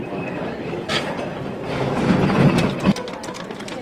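A short laugh, then a post-office box combination dial being worked by hand: a sharp click about half a second in, then a loud stretch of rattling and ratcheting from about one and a half seconds in.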